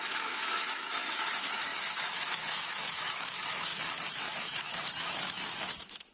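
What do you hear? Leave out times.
Hand ice auger drilling through lake ice.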